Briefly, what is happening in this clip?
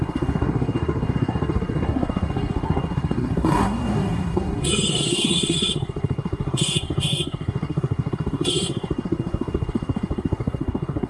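BMW G310RR's single-cylinder engine running steadily while riding.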